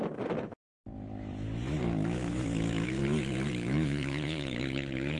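A rally truck's engine and dust-laden wind on the microphone as it charges past, cut off after about a second; then a steady engine drone whose pitch wavers gently up and down, cut off shortly before the end.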